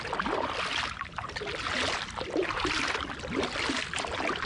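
Kayak paddle strokes in calm water: water splashing and trickling off the paddle blades, with gurgling along the hull.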